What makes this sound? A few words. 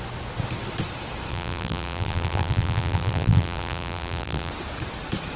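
computer mouse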